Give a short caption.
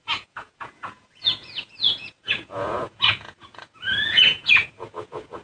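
Common myna calling: a rapid string of short clicks.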